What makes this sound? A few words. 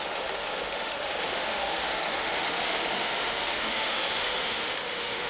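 pulling tractor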